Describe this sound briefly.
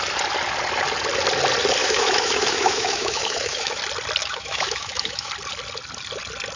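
Coconut milk pouring and trickling into a pot as grated coconut is squeezed by hand.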